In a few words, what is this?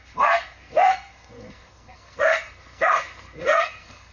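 dog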